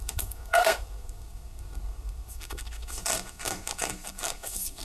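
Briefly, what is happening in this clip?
Small metal parts and copper wire being handled: a few sharp metallic clinks.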